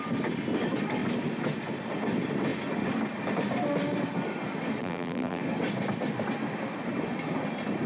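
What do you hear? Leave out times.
An Amrit Bharat Express coach running at speed, its wheels clattering over rail joints and points.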